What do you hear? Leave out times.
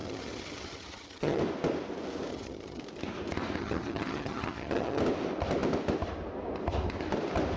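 Aerial fireworks bursting in quick succession: a continuous run of bangs with crackling between them.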